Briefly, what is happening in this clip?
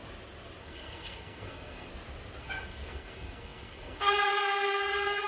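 New York City subway train running on its rails with a low rumble and the odd wheel click.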